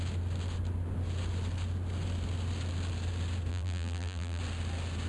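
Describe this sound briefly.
A Hyundai's engine and tyres making a steady low drone at highway speed inside the cabin, under the even hiss of heavy rain and road spray on the car.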